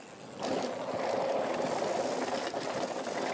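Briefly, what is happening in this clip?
Mountain bike rolling fast down a dirt downhill trail, heard from the bike-mounted action camera: tyre noise over dirt and rocks with rattling from the bike. The noise surges louder and drops back several times.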